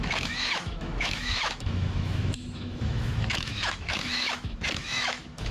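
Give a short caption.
Handheld power tool running in short repeated bursts, with its pitch sweeping within each burst, as screws are undone from a motorcycle engine casing.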